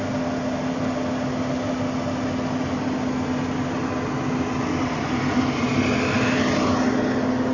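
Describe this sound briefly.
Steady hum of a powered-up CNC milling machine's electrics, with its Indramat AC spindle drive switched on: one steady low tone under an even fan-like noise.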